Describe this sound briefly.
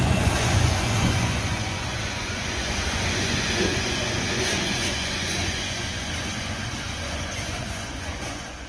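A Class 66 diesel locomotive hauling a train of wagons approaches and runs through the station.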